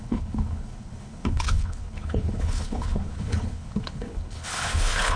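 A small plastic bottle of ink and isopropyl alcohol being capped and handled, giving a scatter of light plastic clicks. Near the end it is shaken to mix the settled ink, a burst of noise about a second long.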